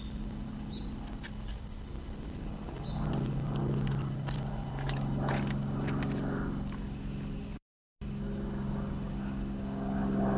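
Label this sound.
chanting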